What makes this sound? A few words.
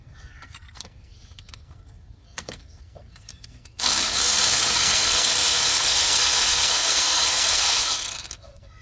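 electric ratchet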